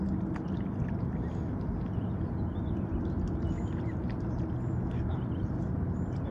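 Mute swans and their cygnets dabbling for seeds at the water's surface, soft bill-in-water splashing with faint, short high peeps from the cygnets, over a steady low background rumble.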